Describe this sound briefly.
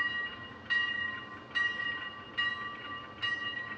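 Model steam locomotive's onboard sound system: quick, even exhaust chuffs with a steady hum beneath, easing off and growing quieter.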